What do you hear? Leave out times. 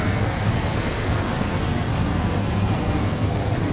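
CNC profile cutter's flame-cutting torch burning through steel plate: a loud, steady rushing hiss over a low, steady hum.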